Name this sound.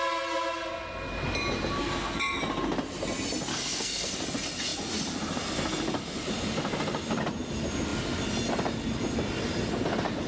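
freight train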